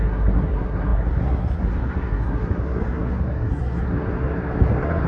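Steady low rumble of outdoor city traffic, with a brief knock about four and a half seconds in.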